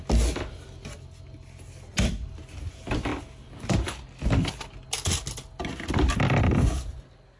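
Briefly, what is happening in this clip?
Irregular knocks, clicks and thuds from someone moving about a travel trailer's interior and handling its fittings.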